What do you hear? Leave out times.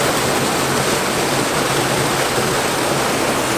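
Mountain river rushing through a gorge.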